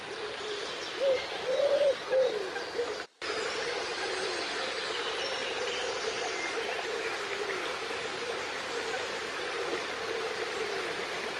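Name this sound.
stream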